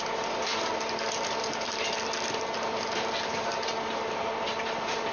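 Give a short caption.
Express passenger boat's engines heard from on board: a steady hum of several fixed tones, with frequent light rattling clicks over it.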